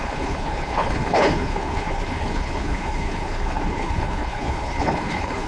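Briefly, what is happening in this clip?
Hankyu 9000 series electric train running, heard from inside the car.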